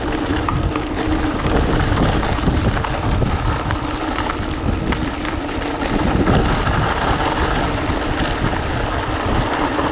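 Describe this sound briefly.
Steady rolling noise of a mountain bike on a gravel road: knobby tyres crunching over loose gravel, with wind rumbling on the camera microphone.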